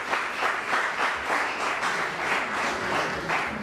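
Audience of uniformed school students applauding: many hands clapping together in a steady, dense patter.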